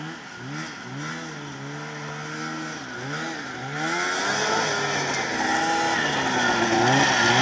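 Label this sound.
snowmobile engine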